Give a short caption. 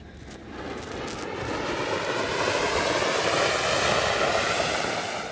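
Colour koti cone fountain fireworks burning: sputtering and crackling as one catches.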